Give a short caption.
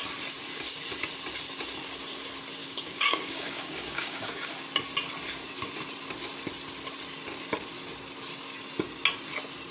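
Masala frying and sizzling in an open pressure cooker, with a steel spoon stirring and clinking against the pot now and then.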